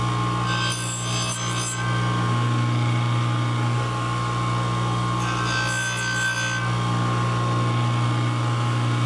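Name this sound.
bench grinder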